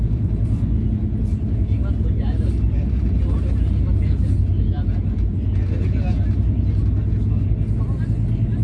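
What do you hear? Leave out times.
Express passenger train running at speed, heard from inside the coach: a steady low rumble of wheels and running gear on the track that holds even throughout.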